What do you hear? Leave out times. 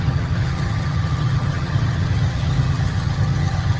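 A pair of CSX diesel locomotives moving past at low speed, their engines running with a steady low drone and a faint higher whine.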